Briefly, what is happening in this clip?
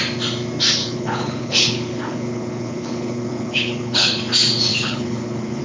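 Electric pottery wheel motor humming steadily.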